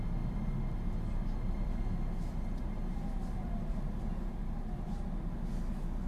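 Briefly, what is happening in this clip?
Interior sound of a JR West 225-5100 series electric train coming to a stop.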